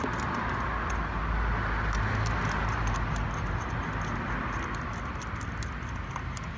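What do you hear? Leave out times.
1999 Kia Sportage engine running in the open engine bay.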